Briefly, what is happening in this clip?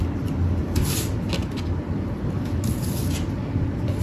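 Tarot cards being slid and brushed across a tabletop by hand: a few faint, short scraping swishes.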